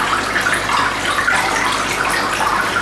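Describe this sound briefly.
Aquarium filter water trickling steadily into the tank, with many small splashes.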